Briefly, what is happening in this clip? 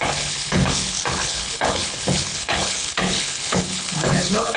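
Onion, loche squash and artichoke sizzling in oil in a frying pan.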